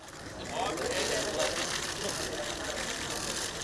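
Indistinct voices talking over a steady background hum of outdoor noise.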